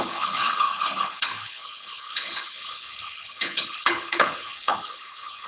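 Chopped onions sizzling steadily in hot oil in a pressure cooker, stirred with a metal ladle that scrapes against the pot several times.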